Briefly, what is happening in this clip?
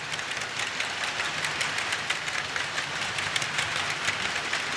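Model freight train rolling past on sectional track: a steady, dense rattle and clicking of the cars' metal wheels over the rail joints.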